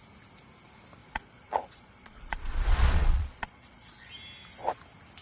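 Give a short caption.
Steady high-pitched chirring of insects, with scattered short clicks and knocks.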